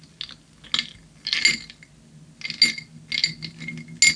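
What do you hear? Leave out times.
Ice cubes clinking against each other and against a ceramic plate as a hand shifts them, in irregular runs of sharp clinks, each with a brief ringing note from the plate.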